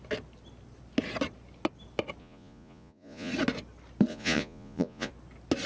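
Irregular series of short rasping scrapes and knocks of utensils being worked in a cooking pot, a few of them drawn out into longer scrapes.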